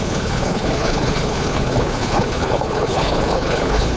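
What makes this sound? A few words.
motorcycle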